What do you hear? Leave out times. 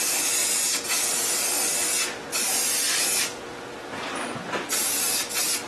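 Aerosol can of black spray paint hissing in a series of bursts as light coats go onto a starter motor housing.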